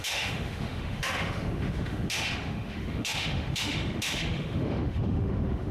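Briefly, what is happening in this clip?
Strong wind buffeting the microphone: a steady low rumble.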